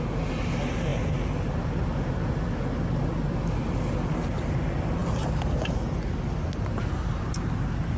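Steady low rumble of vehicle engines idling. A few faint clicks come in the second half as the phone is handled.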